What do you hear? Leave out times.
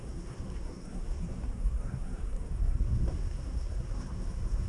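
Ambience on a small fishing boat on open water: low wind rumble on the microphone with a faint steady hum and a few light clicks.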